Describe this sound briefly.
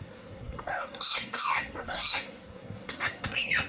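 Rose-ringed parakeets calling.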